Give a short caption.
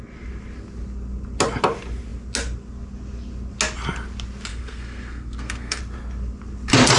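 Torque wrench on an Allen socket, ratcheting and clicking in short bursts as the foot peg mount bolts are tightened to 25–35 ft-lbs.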